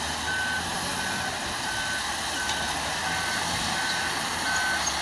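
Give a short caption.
Volvo articulated dump truck reversing under load, its backup alarm beeping at a steady, regular pace over the diesel engine running. The engine grows gradually louder as the truck approaches.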